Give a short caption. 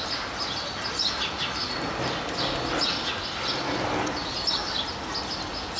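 Small birds chirping: many short high chirps throughout over faint steady background noise.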